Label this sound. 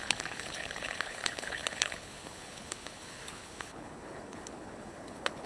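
pouring liquid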